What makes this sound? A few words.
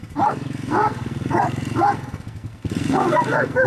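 dog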